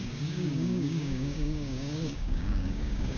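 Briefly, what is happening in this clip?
Enduro dirt bike engines revving hard, their pitch swinging rapidly up and down as the throttle is worked on and off. Several bikes are heard in turn.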